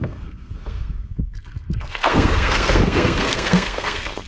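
Water splashing around a kayak over low wind rumble on the microphone, with a few light knocks early on. The splashing turns loud and dense about two seconds in and eases off near the end.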